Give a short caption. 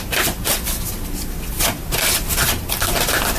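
A deck of cards shuffled by hand: a quick, irregular run of short clicks and flicks as the cards slide and tap against each other.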